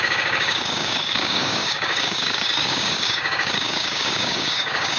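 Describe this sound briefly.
Stationary diesel engine chugging steadily and driving a belt-driven grinding wheel that grinds the teeth of a sawmill blade, the abrasive grinding and the engine's even knocking mixed together.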